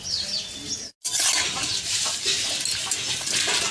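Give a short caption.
Metal spatula stirring and scraping cauliflower leaves in water in a steel wok, with several sharp clanks against the pan and a brief metallic ring.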